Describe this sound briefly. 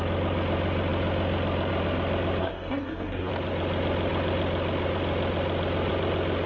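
Alfa Romeo GT's 3.2-litre V6 idling steadily with a misfire.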